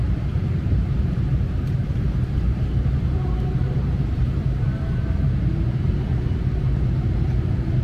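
Steady low roar of a jet airliner's cabin noise in cruise or descent: engine and airflow noise heard from an economy-class seat.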